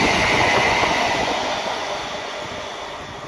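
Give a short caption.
Class 365 electric multiple unit passing at speed and going away.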